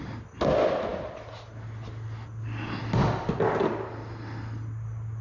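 Empty cardboard box being handled and tossed onto a hardwood floor: sharp cardboard knocks with short scraping tails, the loudest about half a second in and two more around three to three and a half seconds in, over a steady low hum.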